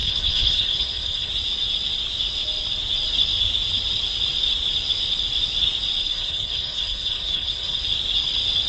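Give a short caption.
Night insect chorus: a steady high trill with a faster pulsing chirp above it, and a few faint, short, low sounds from time to time.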